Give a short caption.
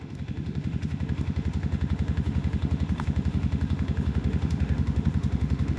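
An engine running steadily with a fast, even pulsing throb.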